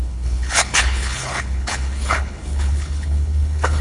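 A few soft scuffs and rustles from someone walking along the truck with a handheld camera, over a low steady hum.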